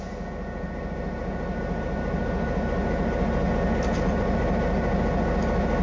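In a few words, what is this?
diesel locomotive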